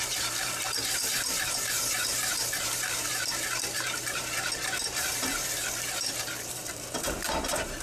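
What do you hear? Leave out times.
Wire whisk beating and scraping against a metal saucepan while milk is whisked into a flour-and-butter roux for a cheese sauce, with stretches of rapid ticking strokes.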